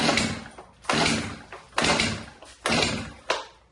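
Stihl MS 291 chainsaw's recoil starter cord being yanked five times in quick succession, about once a second, each pull cranking the engine without it firing. The saw is short of gasoline.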